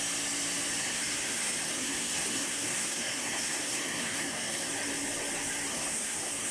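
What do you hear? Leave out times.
Countertop blender motor running at a steady speed, blending juiced fruit with sea moss and coconut water.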